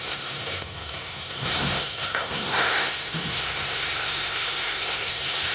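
Chopped onion and garlic sizzling as they fry in hot oil in an aluminium saucepan, stirred with a silicone spatula, with a few short scrapes. The pan is very hot, and the sizzle grows a little louder about two seconds in.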